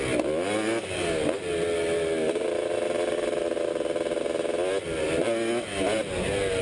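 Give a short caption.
1986 Honda ATC250R's two-stroke single-cylinder engine under way, revving up and dropping back again and again as the rider works the throttle and shifts gears.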